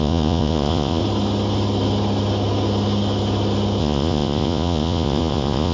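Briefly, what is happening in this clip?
Cabin drone of a 1993 Velocity S-FG's 180 hp pusher engine and propeller in cruise flight: a loud, steady, deep hum that holds even throughout.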